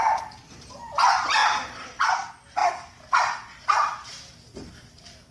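Boston terrier barking at a squirrel up a tree: a quick series of about eight short, rough barks that stop about four seconds in.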